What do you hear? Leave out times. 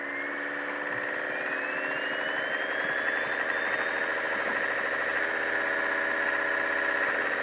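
A MacBook 2,1 whirring steadily as it boots, its fan and drives humming and growing slowly louder.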